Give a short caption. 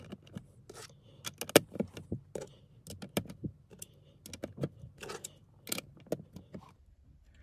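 Plastic LEGO pieces clicking and rattling as tan tiles are pressed onto the top studs of a wall and the model is handled: an irregular run of sharp clicks.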